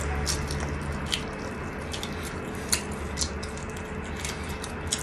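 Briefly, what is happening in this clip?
Close-up mouth sounds of eating grilled chicken by hand: irregular wet clicks and smacks of chewing, over a steady low hum.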